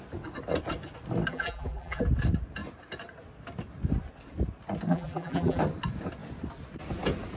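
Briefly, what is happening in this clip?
Irregular metal clinks and knocks as a Fox shock absorber and its mounting hardware are worked into a truck's front shock tower.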